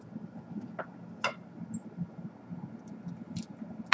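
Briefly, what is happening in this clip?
Amber polyimide (Kapton) tape being peeled off its roll in short crackling pulls, with a few light handling clicks.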